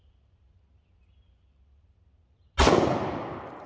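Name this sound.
pistol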